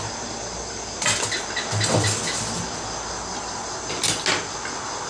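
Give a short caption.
A covered wok of prawns and glass noodles cooking on a gas burner, giving a steady hiss, with a few scattered sharp clicks and knocks.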